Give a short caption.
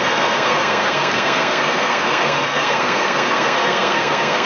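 Colchester Master 2500 lathe running steadily at high speed while turning down the outside of an aluminium part supported by a live centre.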